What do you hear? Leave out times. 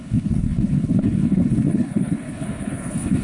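Strong wind buffeting the microphone: a gusty, uneven low rumble that rises and falls.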